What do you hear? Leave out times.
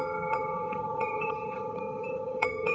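Large tubular wind chime with long black tubes ringing as its sail is moved by hand, the clapper striking the tubes at irregular intervals. Several notes ring on long after each strike and overlap.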